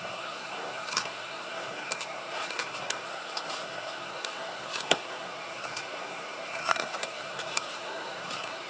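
Scissors snipping short pieces of copper desoldering braid: a series of sharp, separate clicks, the loudest about five seconds in.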